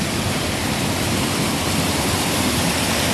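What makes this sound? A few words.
waterfall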